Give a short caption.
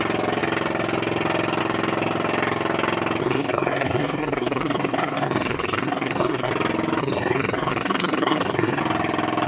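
Small boat engine running steadily at a constant speed while under way.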